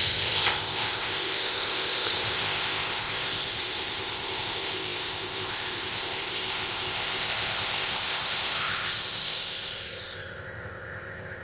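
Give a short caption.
EXI 450 Pro electric RC helicopter's brushless motor and rotors running at speed with a steady high whine.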